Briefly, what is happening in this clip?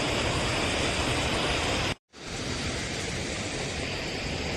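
Waterfall with a steady, even rush of falling water.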